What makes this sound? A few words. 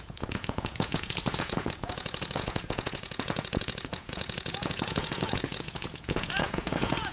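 paintball marker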